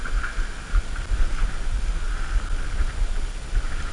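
Uneven low rumble of handling and wind noise on a body-worn action camera's microphone, with no clear knocks or clinks.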